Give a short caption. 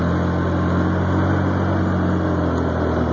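Polaris ATV engine running under way, its pitch dipping and rising several times as the throttle is eased off and opened again.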